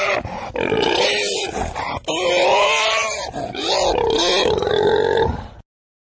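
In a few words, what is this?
pig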